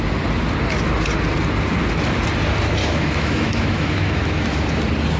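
Steady low rumble of road traffic, with faint voices mixed in.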